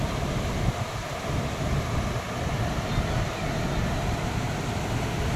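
Steady rush of a waterfall and the rapids above it, with wind buffeting the microphone.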